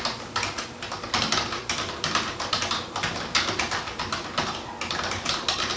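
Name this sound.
clicks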